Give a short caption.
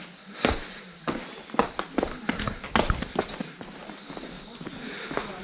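Footsteps of a person walking on stone paving, a string of irregular scuffs and knocks close to the microphone.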